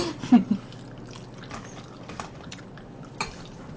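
Scattered sharp clinks of a spoon and chopsticks against bowls while eating, a few light clicks with a louder one near the end, over soft eating sounds.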